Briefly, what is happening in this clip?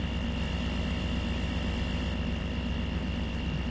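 Small 12-volt piston air compressor built into a portable jump starter, running steadily as it inflates a low pickup tyre from about 12 PSI, with a steady high whine over the rapid pumping.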